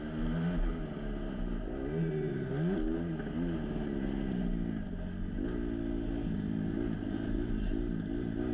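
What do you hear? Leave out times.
Kawasaki KX250F four-stroke single-cylinder motocross bike engine, heard from on board, revving up and dropping back again and again as the rider works the throttle through the gears around the track.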